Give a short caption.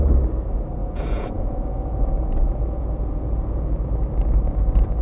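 Car driving slowly, heard from inside the cabin.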